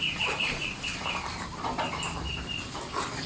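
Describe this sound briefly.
Young Muscovy ducks, about six weeks old, peeping in quick runs of short, even, high notes.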